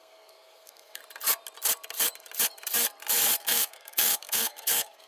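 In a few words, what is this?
rasping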